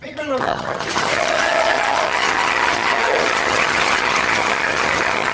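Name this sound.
applause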